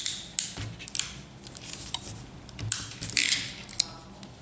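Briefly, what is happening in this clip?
Hand crimping tool squeezed onto a fibre optic connector's crimp sleeve: a series of faint, uneven clicks and small mechanical snaps from the tool's jaws and handles.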